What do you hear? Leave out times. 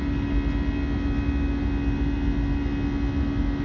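Airbus A320 jet engines and rushing air heard from inside the cabin during the climb after takeoff.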